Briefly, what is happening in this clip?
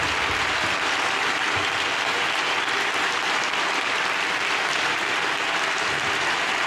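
Concert audience applauding steadily and without a break.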